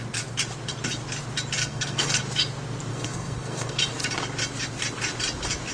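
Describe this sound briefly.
Knife blade scraping at the notch of a wooden bow-drill fireboard, working the smouldering ember free.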